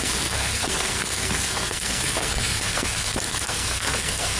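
Rain falling: a faint steady hiss with scattered individual drops ticking, and one louder tap about two and a half seconds in.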